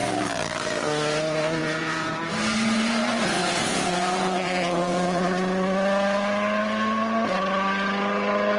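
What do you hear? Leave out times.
A Toyota Yaris GR Rally1 hybrid rally car's 1.6-litre turbocharged four-cylinder engine is worked hard on a tarmac road. Its note climbs in pitch and drops back several times at gear changes as it accelerates past.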